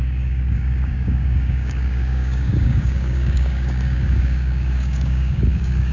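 Low, steady rumble of wind buffeting the microphone, with a faint hiss above it.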